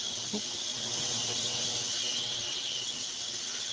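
Ultrasonic cleaner running: a steady high-pitched hiss from its bath as it cleans, with a faint low hum underneath.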